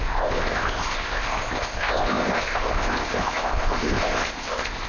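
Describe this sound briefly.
A small stream trickling.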